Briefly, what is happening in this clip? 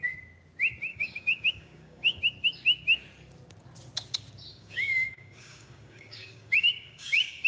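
Sooty-headed bulbul (kutilang) calling: scattered short high chirps.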